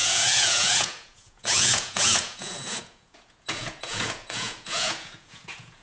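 DeWalt cordless drill driving 1.5-inch screws with fender washers through a steel mounting bracket and half-inch cement board into OSB. It runs in repeated bursts, the first the longest at about a second, with the motor pitch wavering as each screw drives home.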